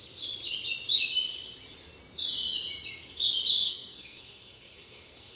Robin. At the backyard : a Blackbird and Common Chaffinch.